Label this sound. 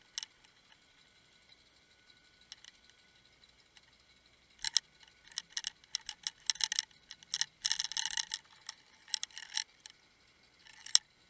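fishing jig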